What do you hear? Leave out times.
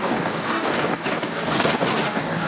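Sikorsky CH-53 heavy-lift helicopter running loudly and steadily, a dense rush of rotor and engine noise with a steady high whine and brief surges.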